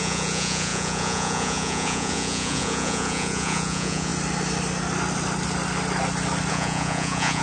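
Pressure washer's small engine running steadily, with the hiss of the water jet from the spray gun rinsing house siding.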